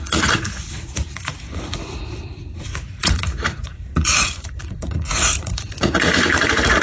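Handheld adhesive tape runner drawn along cardstock, with a few separate clicks and paper taps, then a fast run of clicking near the end as the tape is laid down.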